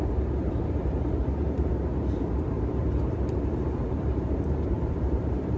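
Steady, low-pitched cabin noise of an airliner in flight, the mix of engine and airflow noise, with a few faint clicks of a spoon against the meal tray.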